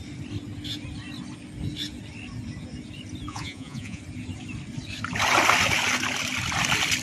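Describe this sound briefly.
Water splashing and sloshing as a person wades through shallow water and handles a weed-tangled fishing net, with scattered small splashes.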